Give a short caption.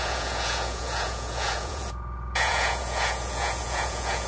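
Airbrush spraying paint in long bursts of hissing air.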